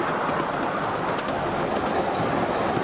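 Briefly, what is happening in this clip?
Ride-on miniature steam train running steadily along its track, heard from a passenger car: a continuous rumble with the faint clatter of small wheels on the rails.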